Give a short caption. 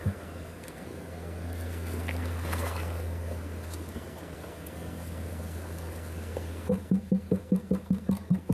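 Small water pump feeding a gold highbanker, running steadily with a low hum over the rush of water through the sluice.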